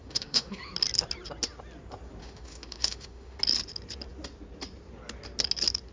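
Poker chips clicking together in several quick, irregular clusters of sharp clicks, over a low steady hum.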